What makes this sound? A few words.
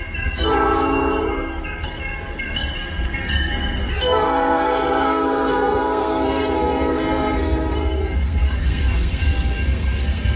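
train horn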